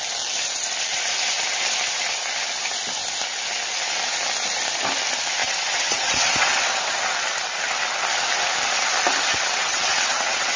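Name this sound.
frying oil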